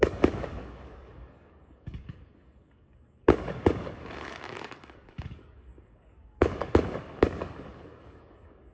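Aerial fireworks bursting overhead: three groups of sharp bangs, about three seconds apart, of two, two and then three bangs. Each group trails off in a rolling echo, with a few fainter pops in between.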